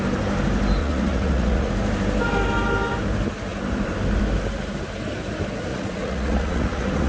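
Heavy truck engine running with a steady low rumble, and a vehicle horn honking three times: briefly right at the start, for about a second around two and a half seconds in, and briefly again near the end.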